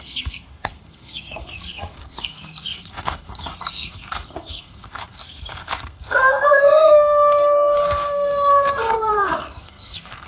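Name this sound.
rooster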